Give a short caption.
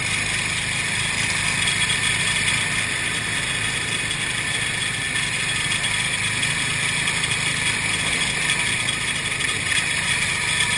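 TaoTao Coolster 125 ATV's small single-cylinder four-stroke engine running at a steady speed while riding along a dirt track.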